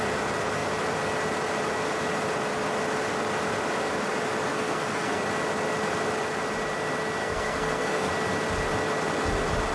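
Rans S6 light aircraft in flight, heard from inside the cockpit: its engine and propeller running steadily under loud wind and airframe noise, with a steady whine running through it.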